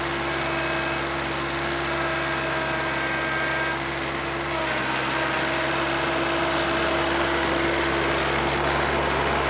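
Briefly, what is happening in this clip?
Kioti CS2210 compact tractor's 22 hp three-cylinder diesel running steadily while it drives a 48-inch rear snowblower through snow.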